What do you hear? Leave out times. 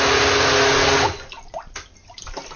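Countertop blender running steadily as it churns chopped pineapple, banana and ginger in water.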